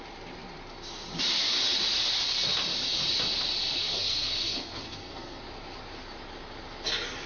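Compressed air hissing from the Ikarus 280 articulated bus's pneumatic system: a loud hiss starts suddenly about one and a half seconds in and lasts some three seconds, then a second, shorter hiss comes near the end, over the bus's steady running noise.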